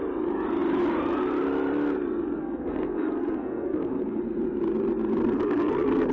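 Simulated car engine sound from the RC car's ESS sound-module speaker, its pitch rising and falling with the throttle like revving and shifting. It grows louder as the car comes back in close near the end.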